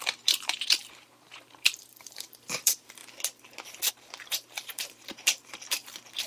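Close-up chewing of a mouthful of crunchy pork cartilage mixed with flying fish roe: a run of irregular crisp crunches and small clicks as the cartilage is bitten through and the roe pops.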